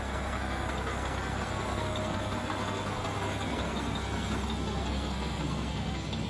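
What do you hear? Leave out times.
KiHa 40 diesel railcar's diesel engine idling steadily at the platform.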